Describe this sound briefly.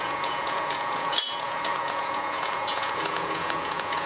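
TIG welding arc on a metal pipe joint: a steady electric buzz with rapid fine crackling.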